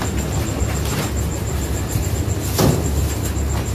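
Night-time street ambience: a steady low rumble under a rapid, evenly pulsing high trill of crickets, with one sharp knock nearly three seconds in.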